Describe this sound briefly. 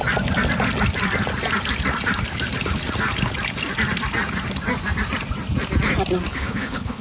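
Ducks quacking repeatedly in short runs, over a steady hiss of chicken cooking in the pan with coconut water.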